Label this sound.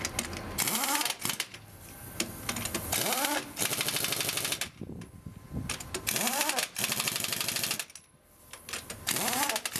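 impact wrench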